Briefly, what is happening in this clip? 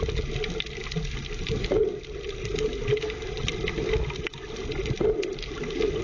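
Water sloshing and gurgling as heard by a camera held underwater, a muffled churning that swells and ebbs irregularly.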